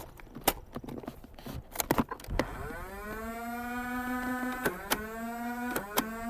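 Nerf AR-L motorized flywheel blaster: handling clicks and rattles, then about two and a half seconds in the flywheel motors spin up with a rising whine that settles into a steady whine. Two quick pairs of sharp firing clicks sound over the whine as darts are fired.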